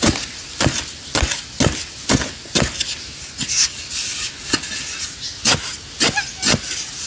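A metal digging blade stabbing repeatedly into dry, sandy soil, loosening earth to dig out a wild yam tuber. About a dozen sharp strikes come roughly two a second, with a short lull a little past the middle.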